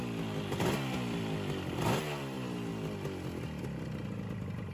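Custom twin-cylinder two-stroke motorcycle engine, hand-built from a Yamaha RXG 135 to mimic an RD 350, being blipped: the revs jump twice, about a second apart, and fall back each time, then it idles.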